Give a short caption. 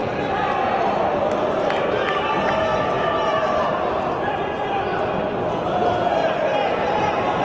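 Arena crowd shouting and calling out during a kickboxing bout, many voices overlapping without a break, with occasional thuds from the fighters in the ring.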